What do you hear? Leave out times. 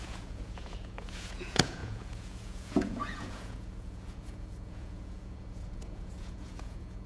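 A seated guitarist shifting on his chair with a classical guitar and footstool.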